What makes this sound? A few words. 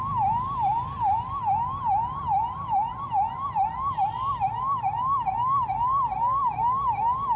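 siren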